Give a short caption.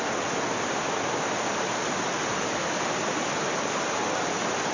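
Canyon stream rushing over rocks and small cascades, a steady, even water noise.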